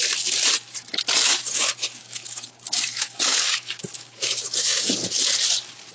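Sealed cardboard jersey box being torn open, then the plastic bag holding the jersey crinkling as it is pulled out: a run of tearing and rustling bursts that fade out about five and a half seconds in.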